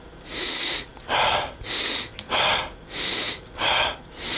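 Forceful rhythmic breathing, a quick puff of breath in or out about every 0.6 seconds, timed to shoulder shrugs that rise on the inhale and drop on the exhale.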